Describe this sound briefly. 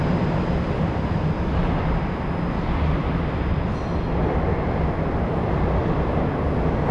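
81-717/714 metro train running slowly past the platform, with a steady rumble of motors and wheels.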